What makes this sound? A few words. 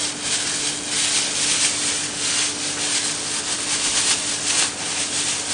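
frying pan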